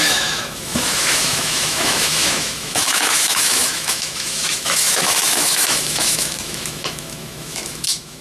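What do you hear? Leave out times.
Packing tape being ripped off a cardboard shipping box in irregular long tearing pulls, with cardboard flaps scraping and crumpled newspaper packing rustling between them.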